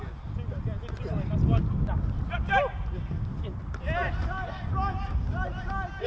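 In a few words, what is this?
voices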